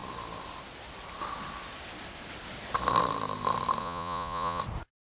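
A man snoring with a whistling tone on the breaths, in three stretches. The sound cuts off suddenly near the end.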